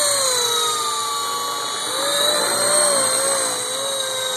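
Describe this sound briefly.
Electric Honey Bee FP V2 RC helicopter, fitted with a CP3 Super 370 main motor and a direct-drive tail motor, whining in flight, its pitch wavering with the throttle.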